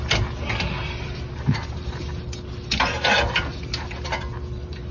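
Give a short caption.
Rear brake caliper being worked off its mount by gloved hands.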